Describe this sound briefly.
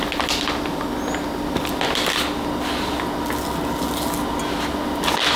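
Clear plastic piping bag crinkling and rustling as it is handled, fitted with a metal tip, filled with cookie dough and twisted shut. The crinkling comes in irregular bursts with short quiet gaps between.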